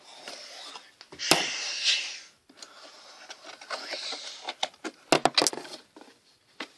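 Plastic toy figures and dollhouse pieces being handled close up: rustling, with a sharp knock about a second in and a quick run of clicks and knocks a little past halfway.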